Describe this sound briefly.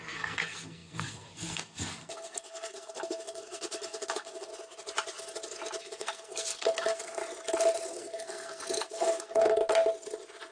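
Workbench handling sounds: a power-supply circuit board and tools being picked up, set down and cleaned, with small clatters, scrapes and rustles, over a faint steady hum.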